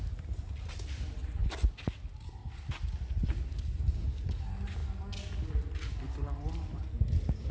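Footsteps of several people walking on a cave walkway, in short irregular steps over a steady low rumble. Faint voices join from about four and a half seconds in.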